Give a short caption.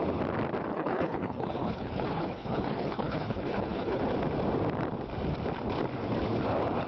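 Loud, steady wind rushing over a skier's camera microphone while moving downhill, mixed with the hiss of skis running over packed snow.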